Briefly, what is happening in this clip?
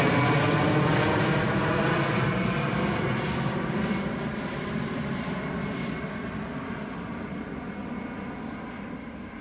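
The two CFM56-5B turbofan engines of an Airbus A320 climbing away after takeoff. The jet roar slowly fades and loses its high end as the aircraft recedes.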